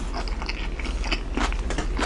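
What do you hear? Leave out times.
Close-miked chewing and biting of pizza: crunching crust and many small wet mouth clicks.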